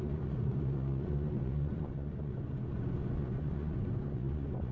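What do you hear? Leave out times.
Mazda 323 1.3-litre four-cylinder petrol engine pulling under way, heard from inside the cabin along with tyre and road rumble. The engine note holds fairly steady.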